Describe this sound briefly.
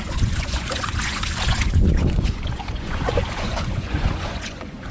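Hands sloshing and splashing in shallow muddy water while groping for fish, with irregular wet splashes and wind rumbling on the microphone.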